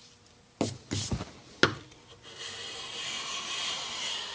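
A few short knocks, then a metal bench plane taking a shaving off a board in one steady stroke of about three seconds, the freshly sharpened, crowned blade cutting a test shaving.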